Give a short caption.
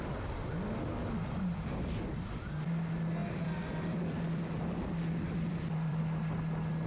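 Yamaha jet ski engine running at speed, a loud steady drone whose pitch steps up and down several times as the throttle changes.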